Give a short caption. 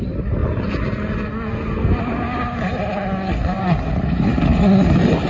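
Rally car engine approaching at speed on a gravel stage, growing louder.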